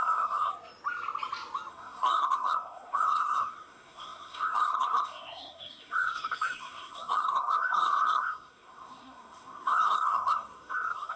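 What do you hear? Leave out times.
Zebra dove (local perkutut) singing.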